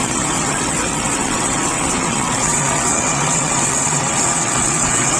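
Speedboat under way at speed: a steady engine drone mixed with the rush of wind and water.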